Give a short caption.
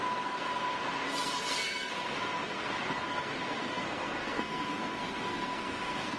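Passenger train running, heard from a carriage window: steady rumble and rail noise with a few sharp clicks.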